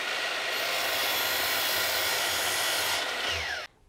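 Miter saw running and cutting through a piece of fir: a steady motor-and-blade noise with a faint whine that falls away near the end before the sound cuts off abruptly.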